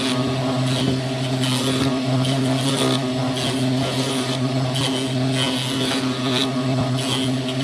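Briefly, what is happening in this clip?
Jointer running with a steady motor hum while an irregular block of burl wood is pushed over its cutter head, the spinning knives rasping and chipping at the wood again and again.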